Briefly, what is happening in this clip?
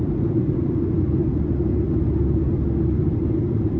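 Steady, loud cabin drone of a Boeing 737-800 with CFM56-7B engines, heard from a window seat: engine and airflow noise during the climb after takeoff, an unbroken low hum with a strong mid-low band.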